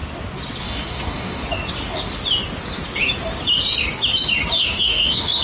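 Small birds chirping quietly, with a quick run of high chirps over the last two seconds or so.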